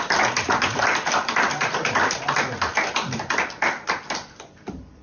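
Audience applauding at the end of a talk, a dense patter of hand claps that thins out and dies away about five seconds in.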